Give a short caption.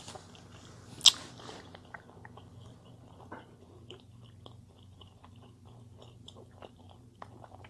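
Chewing and mouth sounds of a person eating a large burger, with scattered sharp clicks and brief rustling of the paper wrapper as it is handled, over a steady low hum.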